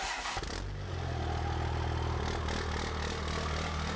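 An engine starting up: a short rough burst as it fires, then a loud, steady running note that shifts pitch a couple of times.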